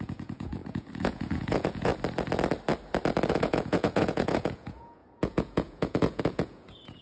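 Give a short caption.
Aerial fireworks going off.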